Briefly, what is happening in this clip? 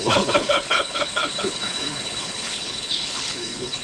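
Tropical forest sounds: a steady high-pitched insect whine and brief high bird chirps.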